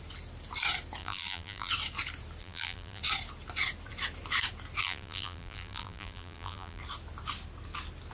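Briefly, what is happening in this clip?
Beagle chewing a piece of raw apple.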